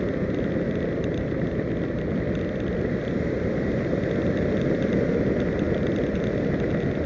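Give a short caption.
Steady wind rush and road noise on the microphone while riding along at speed. The rush is deep and dense, with a faint steady high whine above it.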